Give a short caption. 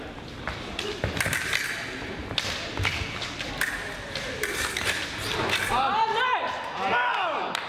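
Fencing bout: sharp clicks and thuds of feet stamping on the metal piste and blades striking.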